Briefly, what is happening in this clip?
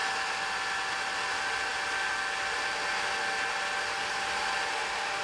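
Hamilton Beach glass-jar countertop blender running steadily on its 'blend' setting, its motor whirring as it churns a thick milkshake of milk, banana, peanut butter and chocolate syrup.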